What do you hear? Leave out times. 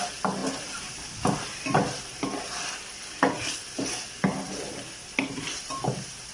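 Wooden spatula stirring pork adobo in a nonstick frying pan.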